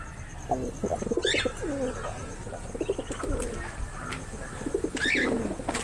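Domestic pigeons cooing, low pulsing coos in two bouts, about a second in and again about five seconds in, with a few brief high chirps among them.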